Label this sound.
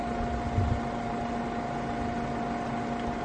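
hum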